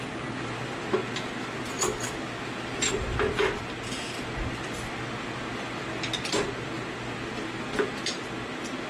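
Metal parts clinking and knocking as the carrier and its shims are worked into a Ford 8.8 differential housing during backlash setup. The clinks are short and scattered, with the loudest cluster about three and a half seconds in and another about six and a half seconds in, over a steady hum.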